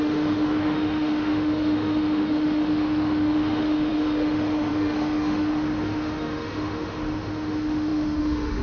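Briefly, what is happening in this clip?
Jet airliner engines running at a steady level: an even rushing noise under one steady hum, neither building nor fading.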